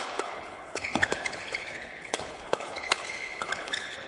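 Badminton doubles rally: a rapid series of sharp racket hits on the shuttlecock, with high squeaks from players' shoes on the court floor.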